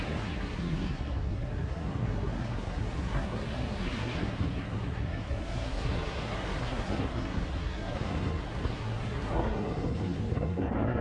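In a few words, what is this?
ocean waves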